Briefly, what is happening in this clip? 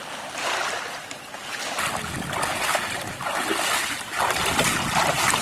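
Legs wading through shallow lake water.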